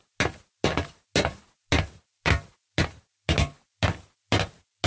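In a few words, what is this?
footsteps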